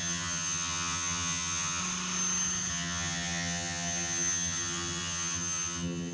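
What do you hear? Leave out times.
Electric HobbyKing 500GT RC helicopter (a T-Rex 500 clone) running.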